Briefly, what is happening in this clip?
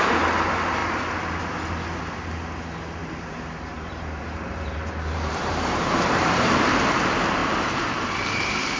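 Road traffic.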